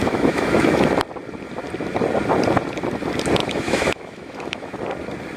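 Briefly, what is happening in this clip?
Storm wind buffeting the microphone with rain and water splashing, and sharp ticks of drops striking the camera.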